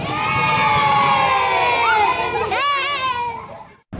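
A group of children shouting together in one long held cheer that slowly falls in pitch, then a shorter wavering shout a little under three seconds in, dying away near the end.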